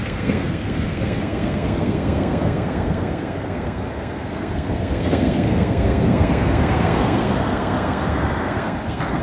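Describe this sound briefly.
Ocean surf breaking and washing up a sandy beach, with wind buffeting the microphone.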